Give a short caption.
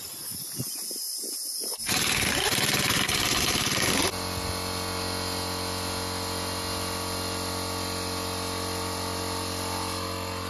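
Scattered light knocks and clanks of wheel work.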